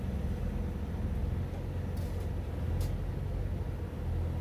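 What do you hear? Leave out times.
Boat engine running steadily on the river, a continuous low rumble with a steady hum, with a few faint clicks.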